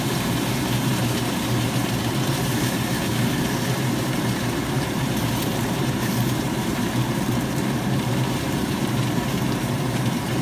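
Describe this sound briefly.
Steady low mechanical hum, with a faint sizzle of food frying.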